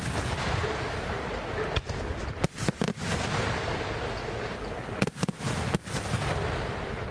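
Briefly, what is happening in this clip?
Aerial fireworks display.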